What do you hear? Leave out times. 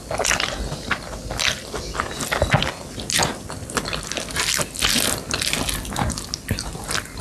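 Close-miked eating sounds: rice and curry chewed, with many small irregular clicks and crackles, and fingers mixing the food on a steel plate.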